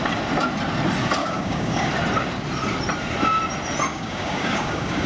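A freight train of sliding-wall wagons rolls past: a steady rumble of steel wheels on the rails, with short, high wheel squeals now and then.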